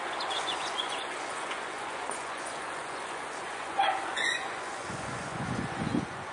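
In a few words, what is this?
dog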